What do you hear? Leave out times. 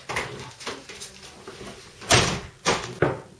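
Knocking on a door.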